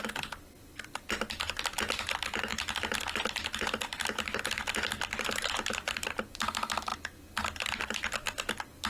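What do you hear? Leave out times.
Fast, continuous typing on an NK65 Milkshake Edition mechanical keyboard with prelubed NK_ Silk Yellow linear switches and PBT keycaps on an aluminium plate, a quick run of key clacks broken by a few brief pauses.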